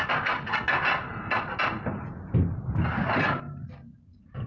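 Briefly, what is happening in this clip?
Dinner plates set down one after another on a glass lazy Susan.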